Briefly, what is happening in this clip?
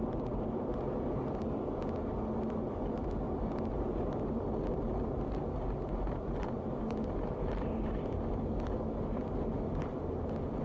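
Steady road and tyre noise with engine hum, heard from inside a car driving on a slushy highway.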